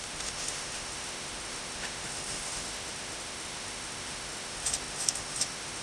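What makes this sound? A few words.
fishing reel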